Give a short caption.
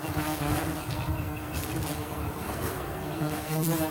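A flying insect buzzing close to the microphone, its hum wavering in pitch as it moves about.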